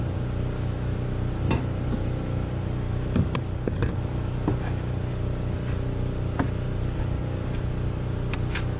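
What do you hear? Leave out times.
A small engine running steadily with an even low hum.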